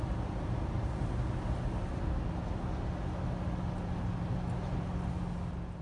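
Steady engine and road noise heard inside a Toyota Tundra pickup's cab as it climbs a grade towing a 5th-wheel trailer, with a steady low drone; it fades out near the end.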